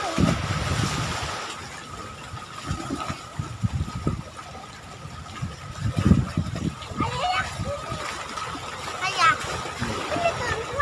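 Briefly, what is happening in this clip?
Seawater splashing and lapping against concrete breakwater blocks.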